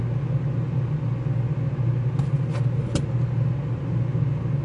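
Steady low background hum, with three faint clicks a little past the middle as the card is handled.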